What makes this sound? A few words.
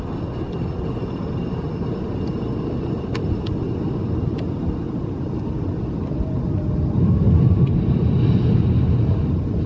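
roller coaster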